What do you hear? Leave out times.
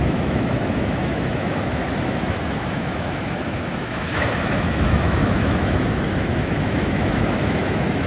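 Ocean waves breaking on a sandy beach and washing up the shore: a steady rush that swells and eases as each wave comes in.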